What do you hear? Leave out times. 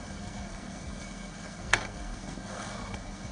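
Tomato stew sizzling and simmering in a pan as a blended onion and sweet pepper paste is poured in and stirred through with a spoon.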